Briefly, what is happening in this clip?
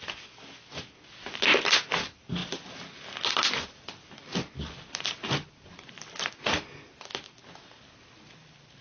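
Clear slime packed with silver foil flakes being kneaded and squeezed by hand, the flakes crinkling in irregular bursts.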